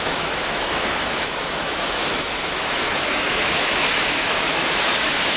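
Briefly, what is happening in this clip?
Heavy rain falling in a thunderstorm downpour: a steady, even hiss with no thunder claps standing out.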